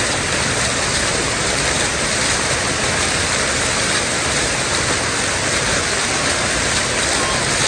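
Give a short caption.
Water fountain splashing steadily, an even rush of falling water, with a faint low rumble underneath.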